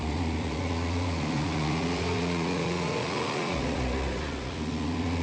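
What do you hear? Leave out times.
Turbocharged, carbureted 4.8-litre LS V8 pulling on a chassis dyno.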